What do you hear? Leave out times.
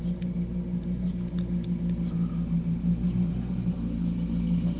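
Engine of a Prorab walk-behind snowblower running steadily while it clears snow, an even drone.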